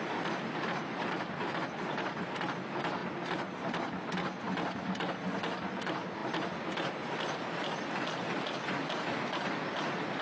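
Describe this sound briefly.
Mechanical perforating punch press punching round holes in a metal sheet.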